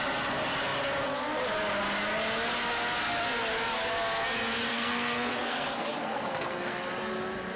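Drag-racing cars launching off the line and accelerating hard down the strip, engines revving up and dropping back at each gear change. The sound is very loud at first and fades slightly near the end as the cars pull away.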